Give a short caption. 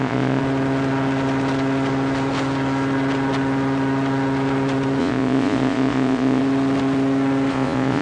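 Airboat engine and propeller running loudly at a steady cruising pitch as the boat moves across the water.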